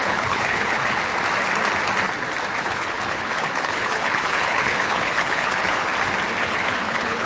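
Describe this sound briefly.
Concert-hall audience applauding steadily.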